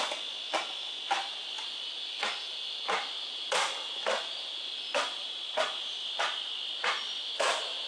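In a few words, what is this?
bamboo knocking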